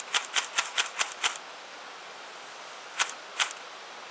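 Electric M41 airsoft rifle firing: a quick run of seven sharp shots, about four a second, then two more shots a few seconds later. Under the shots is the steady rush of a river.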